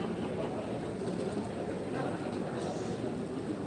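Steady murmur of a crowd: many voices talking at once, none standing out.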